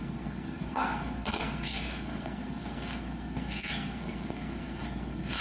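A metal spoon clinking and scraping against a bowl while stirring flour into shredded cabbage: one sharp clink about half a second in, then a few short scrapes a second or two apart.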